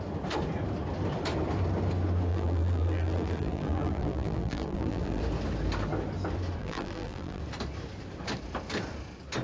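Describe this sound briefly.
Vintage tram running along the track, heard from the cab: a low motor hum and rumble with repeated clicks and knocks from the wheels and fittings.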